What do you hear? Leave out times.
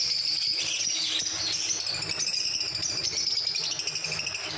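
A flock of caged lovebirds chattering nonstop with shrill overlapping chirps and twitters.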